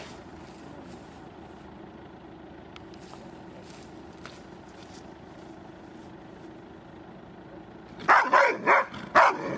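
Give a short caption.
A dog barking: a quick run of four loud barks.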